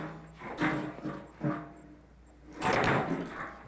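A man's short wordless vocal noises, then a loud bang about three seconds in and another knock at the end.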